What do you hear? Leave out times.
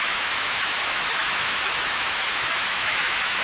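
Steady rushing hiss of wind over the onboard camera of a Mini Talon model plane in flight.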